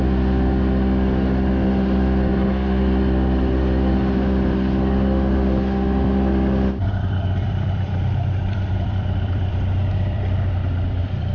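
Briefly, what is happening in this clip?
Outboard motor running steadily at cruising speed on a small boat, with wind and water noise.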